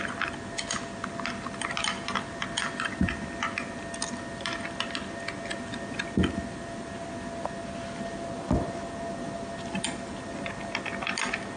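Metal spoon stirring in a ceramic bowl, clicking and scraping against its sides in quick, irregular taps, with a few heavier knocks and one sharp, loud knock about eight seconds in.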